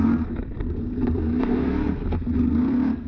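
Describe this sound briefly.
ATV engine revving in repeated surges, its pitch rising and falling as the throttle is worked.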